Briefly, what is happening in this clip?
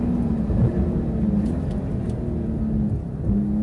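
Porsche 911 GT2 RS (991) twin-turbo flat-six engine heard from inside the cabin, driven hard on track. The engine note climbs in repeated rising sweeps through the gears and falls back in between.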